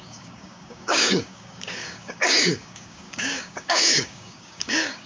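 A man coughing, a string of hard coughs about a second apart.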